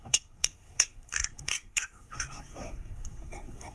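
Hand-held percussion shaker tubes being shaken: a series of sharp rattling clicks, about three a second, then a run of looser, busier rattles.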